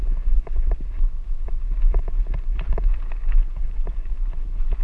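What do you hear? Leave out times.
Wind buffeting the microphone with a steady low rumble, over irregular knocks and rattles from the bike jolting along a rough dirt track.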